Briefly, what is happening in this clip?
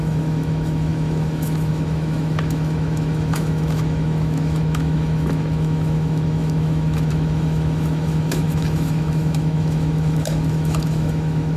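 Firefighter breathing through an SCBA facepiece and regulator.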